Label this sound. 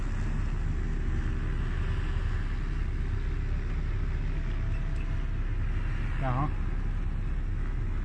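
drone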